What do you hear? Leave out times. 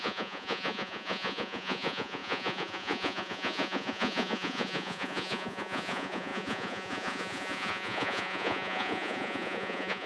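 Steam locomotive hauling a train towards the camera, its exhaust beating steadily.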